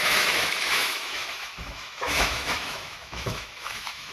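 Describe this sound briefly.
Packing paper crinkling and rustling as pieces of silver crockery are wrapped by hand.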